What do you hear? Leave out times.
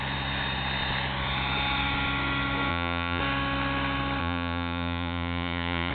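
Thunder Tiger Raptor E700 electric RC helicopter in flight, heard from a camera mounted on it.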